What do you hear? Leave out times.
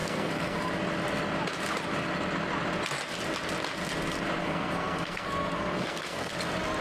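John Deere 5075E tractor's diesel engine running steadily under load while its grapple crushes and drags dead brush and tree limbs, with branches cracking and snapping again and again.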